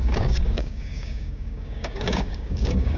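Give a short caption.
A Jeep on snow tracks with its engine running low under scattered knocks and clicks.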